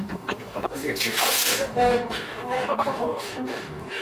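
Indistinct human voices, not clearly worded, with a loud hiss about one and a half seconds in and a few sharp clicks near the start.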